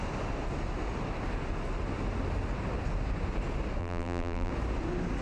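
Steady low rumbling noise of a subway station concourse.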